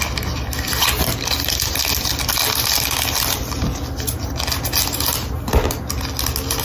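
Small cardboard toy box being torn open by hand and a plastic wrapper crinkled as it is unwrapped: a run of irregular rustles and small tears, with one sharper click near the end.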